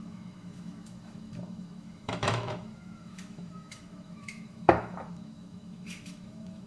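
Kitchen utensils and a plastic container handled at a counter: scattered small clicks, a brief clattering rattle about two and a half seconds in, and one sharp knock about five seconds in, over a steady low hum.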